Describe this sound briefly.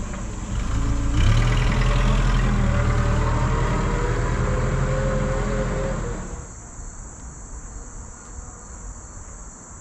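Forklift engine running and revving, rising in pitch.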